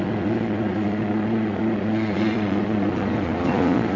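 2014 Dźwig Serwis passenger elevator running, heard from inside the car: a steady hum with a few low steady tones from the drive, the car travelling upward.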